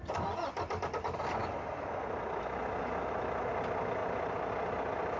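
Diesel engine of a 2016 Volvo 780 semi-truck starting: it comes in suddenly with a rapid stutter of firing pulses for about a second, then settles into a steady run.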